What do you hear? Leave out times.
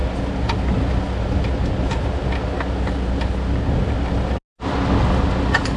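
Light metallic clicks and taps of hand tools working on the turbocharger and exhaust manifold hardware, scattered and irregular, over a steady low mechanical hum.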